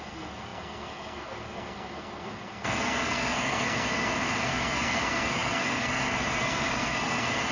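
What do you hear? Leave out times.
Fire engines' diesel engines idling steadily.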